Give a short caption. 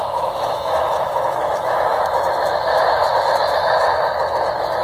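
HO scale model train running past on the track, its wheels clattering and rattling over the rails.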